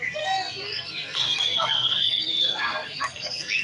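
Several caged white-rumped shamas (murai batu) singing at once, a dense mix of overlapping whistles, chirps and rising and falling phrases, with a crowd of people talking underneath.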